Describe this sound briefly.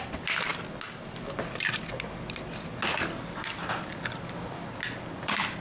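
Raw eggs being cracked by hand, one after another, over a plastic tub: a string of sharp eggshell cracks at an uneven pace, some in quick pairs.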